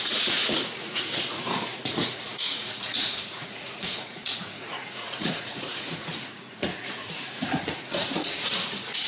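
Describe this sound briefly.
A German Shepherd and a Doberman play-wrestling on a wooden floor: irregular scuffling and sharp clicks, mixed with short dog noises.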